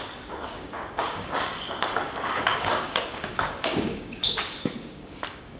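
Table tennis rally: the ball clicking off rackets and table in a quick, uneven run of faint hits that stops about five seconds in, when the point ends.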